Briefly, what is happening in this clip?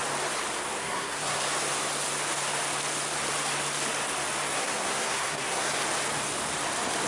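Water rushing and splashing, with wind buffeting the microphone, on open water under sail.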